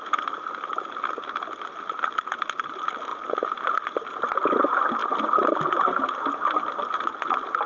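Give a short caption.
Underwater ambience picked up by a camera on the sea floor.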